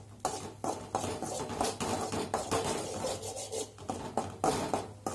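Slotted metal spatula scraping and clinking against a metal kadai in quick, irregular strokes, stirring and breaking up eggs as they scramble.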